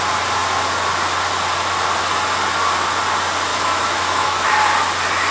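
Steady exhibition-hall ambience: an even, loud wash of noise, swelling slightly about four and a half seconds in.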